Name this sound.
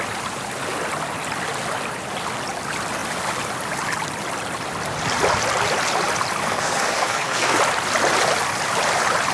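ocean waves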